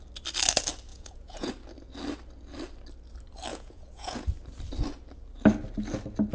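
Fried prawn crackers being bitten and chewed close to the microphone: a loud crisp crunch about half a second in, then a run of shorter crunches as they are chewed.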